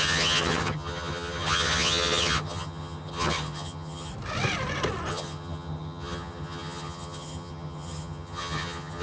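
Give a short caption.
Traxxas TRX-4 RC crawler's electric motor and geared drivetrain whining in repeated bursts as it is throttled over rocks. The pitch rises and falls with each burst.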